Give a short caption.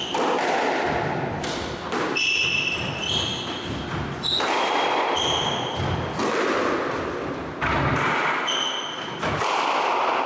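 A squash rally.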